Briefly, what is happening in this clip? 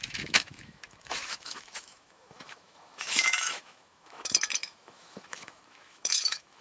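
Lowa hiking boots stomping on toy model cars on concrete.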